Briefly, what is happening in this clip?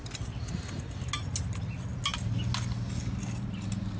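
Scattered sharp metal clicks and clinks as a Honda Spacy scooter's centrifugal clutch-shoe assembly and small parts are handled with a hand tool.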